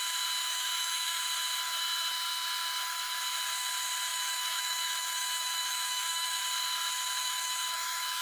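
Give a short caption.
Milling machine spindle running steadily with a whine of several steady tones as an end mill pecks holes into the head of a small threaded plunger.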